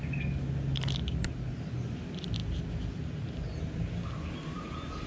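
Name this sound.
fishing reel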